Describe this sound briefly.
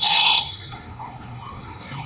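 Road traffic.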